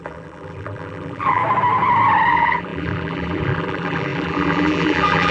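Car tyres squealing, a loud wavering screech of over a second, then the car's engine running louder and louder as it approaches, with another short tyre squeal near the end.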